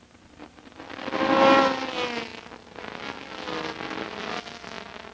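Formula Atlantic race cars' high-revving four-cylinder engines passing by. One car swells to a loud peak just under two seconds in and drops in pitch as it goes by, then another passes more quietly.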